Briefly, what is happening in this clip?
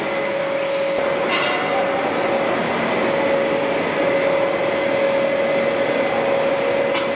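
A two-layer blown film extrusion line running: an even machine drone with a steady whine over it.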